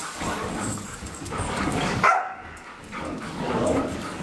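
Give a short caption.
Dogs barking on and off during rough group play.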